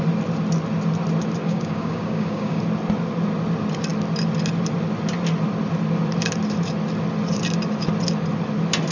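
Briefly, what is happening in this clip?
Small steel hardware clicking and clinking as it is handled: a pipe saddle clamp and snap-hook carabiners fitted onto a stainless chimney pipe.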